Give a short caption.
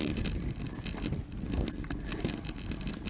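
Mountain bike riding down a rough dirt singletrack: knobby tyres rumbling over the ground, with frequent sharp clatters and knocks as the bike jolts over bumps and roots.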